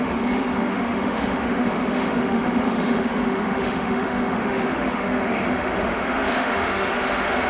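Vande Bharat Express electric train set rolling past at low speed: a steady rumble of wheels on the rails with a constant low hum. A faint short high chirp repeats under it about every three quarters of a second.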